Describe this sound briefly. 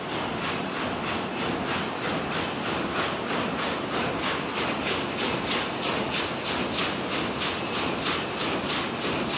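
Van de Wiele VTR33 carpet weaving machine running at speed.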